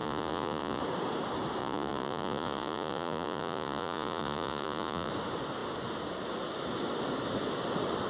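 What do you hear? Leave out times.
Ocean surf washing onto a beach, a steady rush of water.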